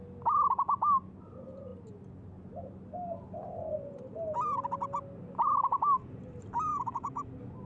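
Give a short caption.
Zebra dove (perkutut) singing.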